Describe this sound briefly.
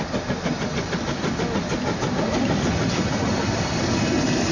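Narrow-gauge steam locomotive 99 1715-4, a Saxon VI K tank engine, working a train into the station: its exhaust beats come in a quick, even rhythm and grow steadily louder as it draws near and passes close.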